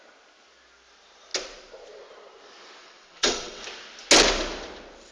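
Three sharp impacts, the last the loudest, each fading away over about a second.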